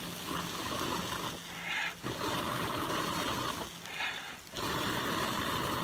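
Long breaths blown steadily into a cupped tinder bundle of dry wood shavings, three blows of about two seconds each with short pauses between, fanning a glowing ember toward flame.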